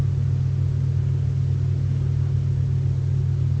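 A steady low hum with no other sound.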